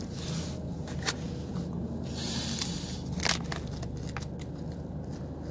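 Plastic food packaging being handled, crinkling and crackling with scattered sharp clicks. The loudest stretch comes about two to three seconds in.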